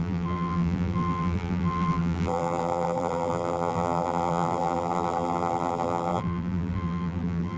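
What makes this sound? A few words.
reversing beeper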